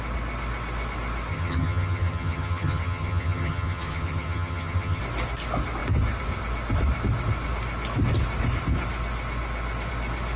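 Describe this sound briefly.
A dog and a puppy play-wrestling on a rug over a wooden floor: scattered thumps and knocks of paws and bodies.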